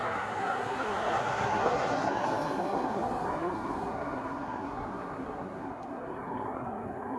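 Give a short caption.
Boeing 777-200ER jetliner on final approach, its jet engines growing steadily louder as it nears.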